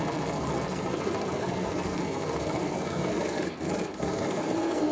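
Pneumatic impact wrench running in one long burst, with two short let-ups of the trigger near the end, working a large suspension bolt loose.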